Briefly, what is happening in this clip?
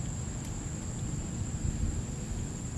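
Outdoor ambience: a low, uneven wind rumble on the microphone under a steady high-pitched insect drone.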